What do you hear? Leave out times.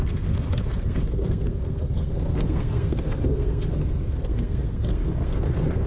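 Wind buffeting the microphone of a camera on a moving mountain bike, over a steady low rumble from the tyres on a dirt forest trail. Short clicks and rattles from the bike come through irregularly.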